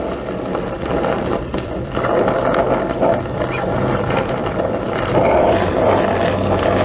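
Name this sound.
gas torch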